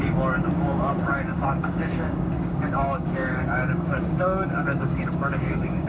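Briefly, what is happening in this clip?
Steady cabin drone of a Boeing 737-700 in flight, the low rumble of its CFM56-7B engines and rushing airflow, heard from a window seat beside the wing.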